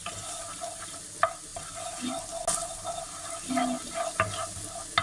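Minced garlic sizzling in olive oil in a nonstick frying pan, stirred with a wooden spatula that clicks against the pan a few times.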